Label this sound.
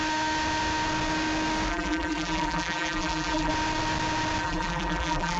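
RC plane motor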